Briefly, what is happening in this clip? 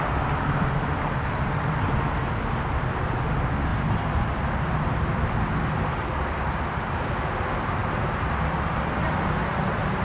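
A steady engine drone over a constant rushing noise.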